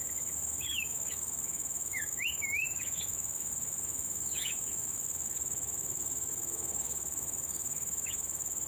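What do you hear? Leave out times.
Steady high-pitched drone of insects such as crickets.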